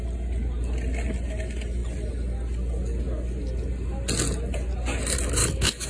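Paper fast-food bag crinkling and rustling as it is handled, starting about three and a half seconds in, over a steady low rumble.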